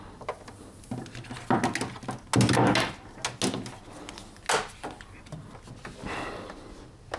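Handling knocks and thuds as a black plastic device is unplugged and lifted, its cables and fittings clattering: a few separate knocks, the loudest about two and a half seconds in.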